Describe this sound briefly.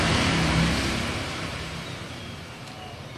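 A passing motor vehicle.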